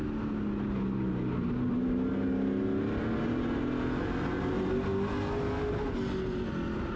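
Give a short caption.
Racing pickup truck's engine heard from inside the cab, running hard and loud.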